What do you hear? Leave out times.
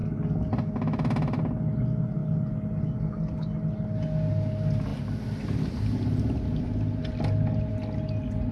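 Donut boat's small motor running steadily.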